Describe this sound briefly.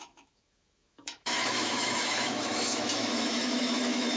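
A pencil scratches across a small wooden block as it marks lines, after a sharp click.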